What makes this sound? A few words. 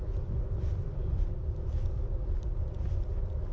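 footsteps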